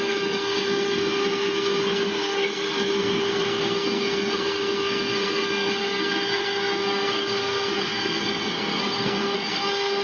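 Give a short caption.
CNC wood router milling a relief carving with a fine tapered engraving bit: a steady high spindle whine over the scratchy rustle of the cutter working through the wood.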